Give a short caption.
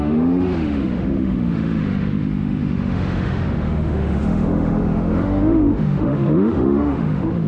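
Several dirt bike engines revving during a race. Their pitches climb and drop again and again, overlapping one another.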